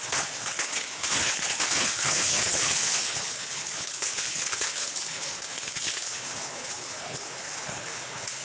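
Strings of firecrackers going off in a dense, rapid crackle, loudest in the first few seconds, then thinning out to scattered pops over a steady noise.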